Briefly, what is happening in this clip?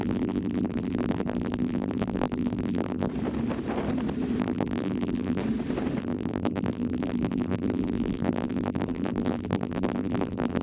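Steady wind rushing over an action camera's microphone on a moving mountain bike, with the tyres crunching and rattling over loose gravel throughout.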